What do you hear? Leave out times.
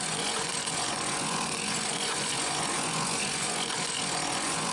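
Hand-cranked circular sock knitting machine running at a steady cranking speed, knitting rows: a continuous mechanical rasp of the cam carriage working the needles, with light ticks scattered through it.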